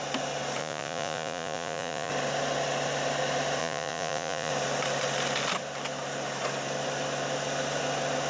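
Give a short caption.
Kubota compact tractor's diesel engine running steadily as it works its backhoe.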